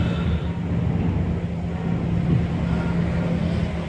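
A steady low hum with a rumbling background noise, unchanging throughout.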